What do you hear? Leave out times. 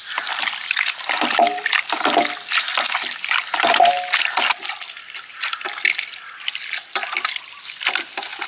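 Raw pork chitterlings being kneaded and wrung by hand in a steel bowl of water.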